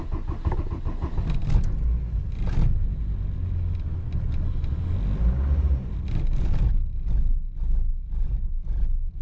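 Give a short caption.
Mercedes-Benz 190D 2.5's five-cylinder diesel cold-started below freezing on 100% waste vegetable oil.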